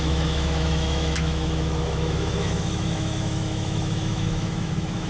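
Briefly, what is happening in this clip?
Tow truck's engine running at a steady speed to drive the winch, a continuous mechanical drone.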